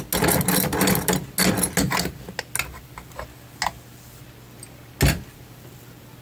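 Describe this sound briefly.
Small metal clicks and rattles as a brass oval lock cylinder is worked loose and lifted out of a metal vise.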